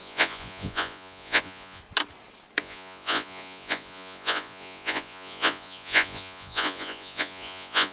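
Footsteps of a walker at a steady pace, a sharp tap with each step, a little under two steps a second.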